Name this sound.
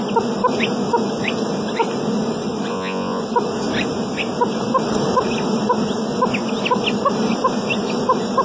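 chukar partridge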